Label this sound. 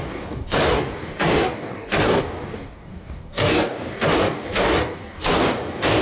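rifle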